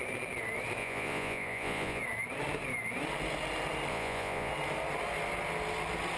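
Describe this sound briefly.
Supercharged racing hydroplane engine running hard at speed, heard from on board over the steady rush of water and wind.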